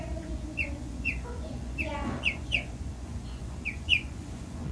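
A duckling peeping: short, high chirps at irregular intervals, several coming in quick pairs.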